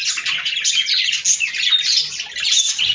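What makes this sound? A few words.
budgerigar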